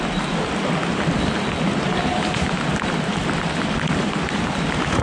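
Footsteps wading through dry heather and scrub: a steady swishing of stems brushing against legs, with scattered small twig snaps and a couple of heavier footfalls near the end.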